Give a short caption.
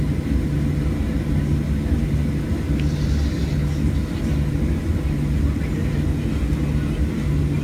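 Cabin noise of a Boeing 737 taxiing: a steady low rumble from its jet engines running at low power.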